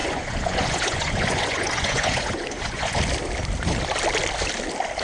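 Shallow river water splashing and lapping over a pebbly bank as a gloved hand swishes through it, in irregular small splashes.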